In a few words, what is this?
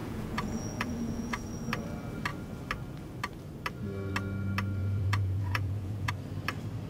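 clock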